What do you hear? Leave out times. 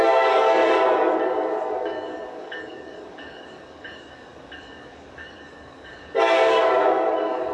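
A diesel freight locomotive's multi-chime air horn sounds a series of blasts: three long ones.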